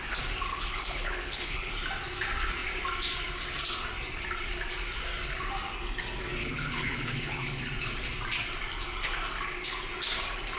Montagnole, France - Train tunnel
Into an underground train tunnel, sound of water flowing into a 130 meters deep pit.